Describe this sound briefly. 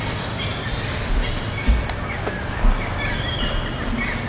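Short, high animal chirps and squeaks, many in a row and scattered irregularly, over a steady outdoor background with a few soft low thumps.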